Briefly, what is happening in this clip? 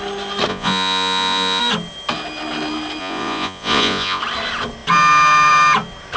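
Motors of an automated pipetting robot whining as its syringe arm moves between tubes, in several separate moves. Each move is a steady buzzing tone, and some begin or end with a rising or falling sweep in pitch.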